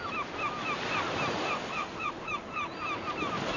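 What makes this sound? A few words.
gull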